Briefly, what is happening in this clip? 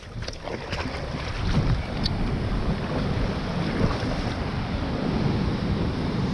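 Wind buffeting the microphone over sea waves slapping around a kayak and breaking against rocky cliffs, in choppy water where waves rebound off the cliff face.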